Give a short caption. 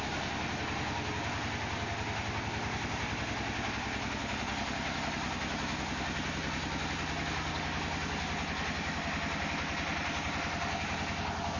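Engine-driven concrete mixer running steadily, its engine chugging at an even, rapid beat.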